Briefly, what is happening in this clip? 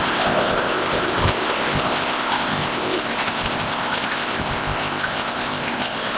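Fast mountain river rushing over rocks and through rapids in a steady, unbroken flow.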